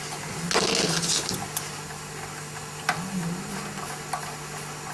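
Small metal parts of a scale-model locomotive pantograph clicking and tapping under the fingers as a pivot screw is fitted into the mechanism. A quick cluster of clicks a little under a second in is the loudest, followed by a few scattered light ticks.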